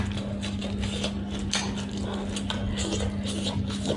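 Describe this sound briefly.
Eating sounds: crisp crunching bites and chewing of battered, deep-fried leaf fritters (bora), with fingers picking through a shredded vegetable salad.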